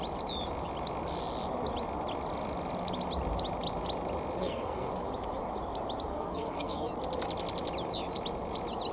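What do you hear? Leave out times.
European goldfinch singing: several phrases of rapid, high twittering and trills, heard fairly faint over a steady low background noise.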